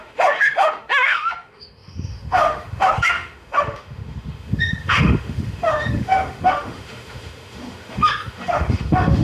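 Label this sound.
dog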